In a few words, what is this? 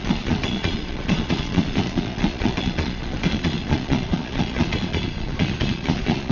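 passenger train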